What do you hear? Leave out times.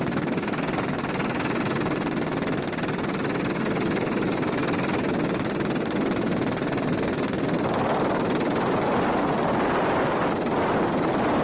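Helicopter in flight heard from on board: steady engine and rotor noise.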